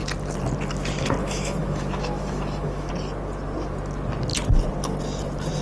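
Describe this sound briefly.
A person eating by hand close to the microphone: wet chewing and biting with soft mouth clicks, over a steady low hum. A few sharper clicks come through.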